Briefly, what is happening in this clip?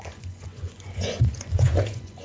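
Pit bull licking and chewing raw meat scraps close to a microphone, with wet smacking and licking sounds and quieter spells in between.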